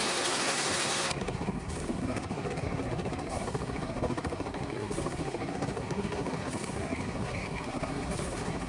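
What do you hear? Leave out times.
Steady freeway road and wind noise from a moving car running alongside the Santa Fe 3751, a 4-8-4 steam locomotive.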